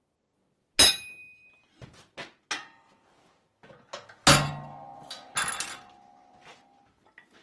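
A few separate hammer blows on steel, each a sharp metallic strike with a short ring, with lighter clinks of tools between. The first blow comes about a second in and the loudest about four and a half seconds in.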